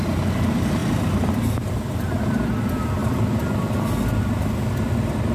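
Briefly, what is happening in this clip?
Car engine and road noise heard from inside the cabin while driving: a steady low drone.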